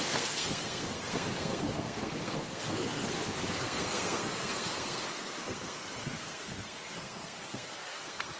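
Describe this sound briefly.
Rough surf breaking and washing over a rock seawall, with strong wind buffeting the microphone.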